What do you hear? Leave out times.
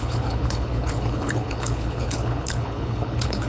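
A person biting into and chewing a toasted grilled cheese Spam sandwich up close, with scattered crunches of the crisp bread and wet mouth clicks.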